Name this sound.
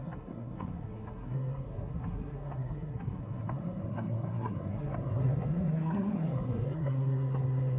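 truck engine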